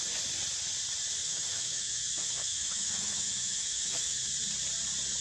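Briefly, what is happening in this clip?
A steady, high-pitched drone of insects in the forest, unbroken and even in level.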